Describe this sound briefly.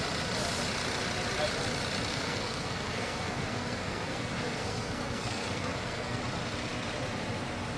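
Large bus engine idling steadily at close range, with a few short hisses.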